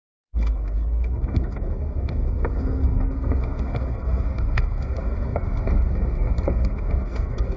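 Jeep Wrangler JK Rubicon driving along a gravel road, heard from inside the cab: a steady low rumble with scattered knocks and rattles from the bumps, and one sharp knock about five seconds in. The sound cuts in suddenly about half a second in.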